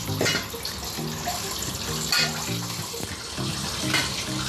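Pot of pork broth bubbling on the stove: a steady watery hiss with three sharp pops or clicks, about half a second, two and a half and four seconds in.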